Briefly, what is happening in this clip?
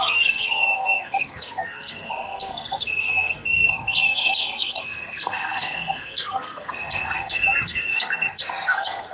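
Birds calling in several different phrases over a high chirp that repeats at an even pace, the steady chirping of an insect such as a cricket.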